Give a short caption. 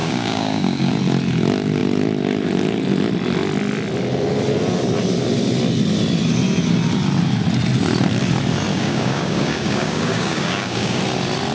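Pitbikes' small engines racing on a dirt motocross track, revving up and falling back as the bikes accelerate and shift.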